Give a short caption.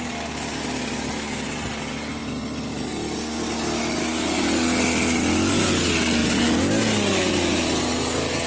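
Two-stroke petrol hedge trimmer engine revving up and falling back over and over as the throttle is squeezed and released while cutting.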